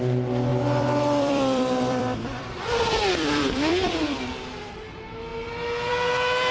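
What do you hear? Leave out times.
Sport motorcycles on a racetrack passing one after another at high revs.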